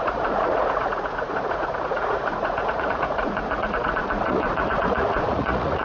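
Deck winches on a pontoon running: a steady mechanical rattle with rapid, regular ticks, about eight a second, getting louder in the second half.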